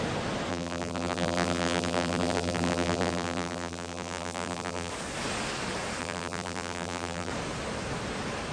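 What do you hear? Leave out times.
Strong wind over a rough sea with surf.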